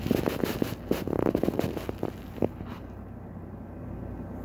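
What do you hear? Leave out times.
Handling noise from a phone filming against a plastic container.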